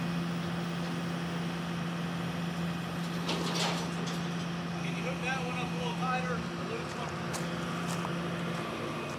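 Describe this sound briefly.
Volvo crawler excavator's diesel engine running steadily.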